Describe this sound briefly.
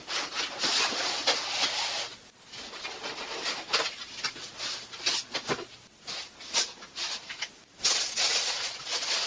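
Unboxing noises: cardboard box flaps and styrofoam packing blocks handled and slid apart, with scattered scrapes and clicks.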